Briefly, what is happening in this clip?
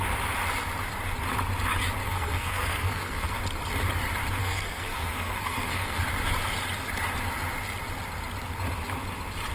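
Sit-on-top kayak being paddled through choppy sea, with water sloshing against the hull and paddle blade under a steady low rumble, and now and then a sharp knock.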